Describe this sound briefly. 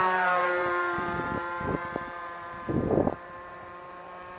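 Super Tigre 51 two-stroke glow engine with a Pitts-style muffler on an RC model plane in flight, running steadily at a high drone.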